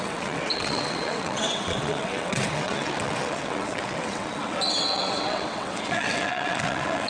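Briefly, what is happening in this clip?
Futsal being played in a large indoor hall: the ball kicked and bouncing on the court.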